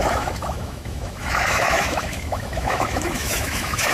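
Water splashing in a shallow pond in three bursts, about one every two seconds, the last the loudest.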